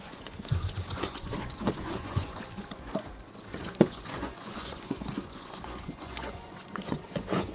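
Wet squelching and slapping of hands rubbing an oil-and-spice rub into a raw whole chicken in a stainless steel bowl, irregular, with a sharp click about three and a half seconds in.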